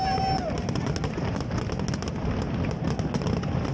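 Aerial fireworks display going off: rapid, irregular crackling and popping from many bursting shells and crackle fountains over a continuous low rumble of booms.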